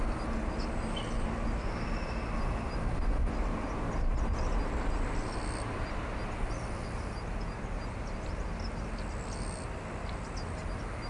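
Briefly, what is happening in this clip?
Airbus A350-900 taxiing: a steady rumble of engine and rolling noise.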